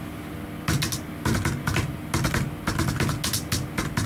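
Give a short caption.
Typing on a computer keyboard.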